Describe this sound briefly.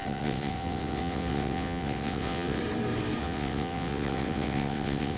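A JR 205-series KRL electric commuter train pulling out of the station and running past the level crossing, a continuous low rumble.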